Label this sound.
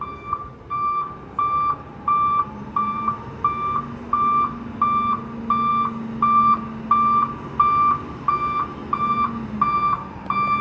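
back-up alarm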